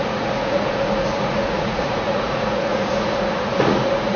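Steady hum of running machinery, with a low and a mid tone held throughout. A light knock a little before the end as the steel vise is shifted on the machine table.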